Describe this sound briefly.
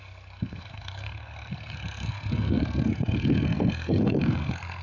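Two diesel farm tractors, a Sonalika DI 50 Sikander and a Powertrac Euro 50, running as they work the field at a distance. Their engines give a steady hum.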